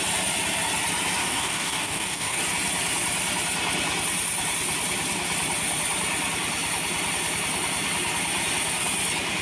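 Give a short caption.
Engine-driven wood-sawing machine running steadily without a break while timber boards are fed through the saw, with a steady high hiss over the engine.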